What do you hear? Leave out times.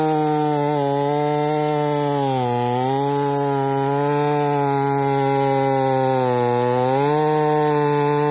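Gas chainsaw running at high throttle while cutting into a tree trunk.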